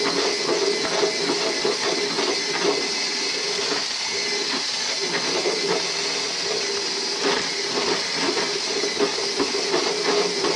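Handheld electric blender with a whisk attachment running steadily at one speed, whisking liquid batter in a bowl: a constant motor whine with a strong hiss.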